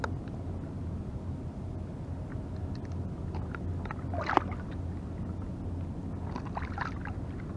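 Water sloshing around a small plastic fishing kayak, with a steady low hum underneath. A few short clicks and knocks come from the rod and gear being handled while a fish is landed.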